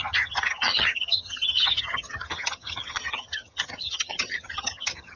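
Screwdriver working the screws of an old electric motor's cast-metal end housing: faint, irregular metal clicks and short scrapes as the screws are turned out.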